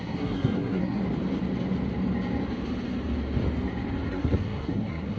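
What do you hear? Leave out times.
Steady low hum and rumble.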